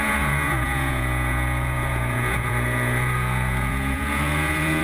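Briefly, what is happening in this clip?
Racing motorcycle engine heard from the bike's own tail. It first blips and drops in revs as the rider slows.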